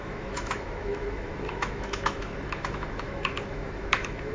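Computer keyboard typing: about ten quick, irregularly spaced key presses, fairly quiet, over a faint steady low hum.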